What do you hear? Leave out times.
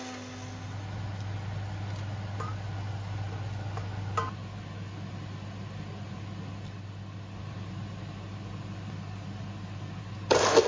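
Small electric blender motor spinning up with a rising whine and running steadily, chopping onion.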